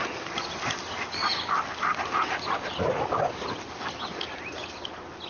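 Dogs playing: a string of short panting sounds, then a short, stronger vocal sound from a dog about two and a half seconds in.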